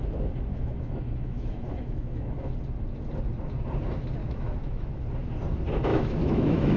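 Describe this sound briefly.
Running noise of a limited express train travelling at speed: a steady rumble with occasional clicks of the wheels over rail joints.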